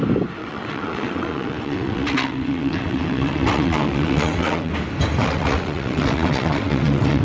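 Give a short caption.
DR class V100 diesel locomotive pushing a train of hopper wagons past. Its engine runs steadily and grows louder as the locomotive goes by.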